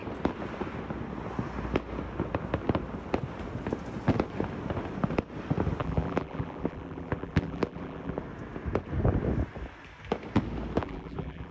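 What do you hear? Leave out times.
Fireworks going off: many sharp bangs and crackles from bursting shells in quick succession.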